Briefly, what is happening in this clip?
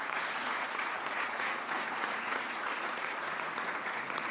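Applause from a roomful of people, many hands clapping steadily.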